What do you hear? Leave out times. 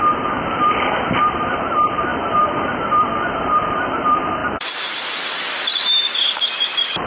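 Small birds chirping over a steady outdoor hiss.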